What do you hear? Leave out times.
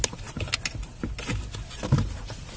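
Scattered light clicks, knocks and rustling of plastic and wiring as hands work the Lada Vesta's cabin heater blower fan out of its housing under the dashboard.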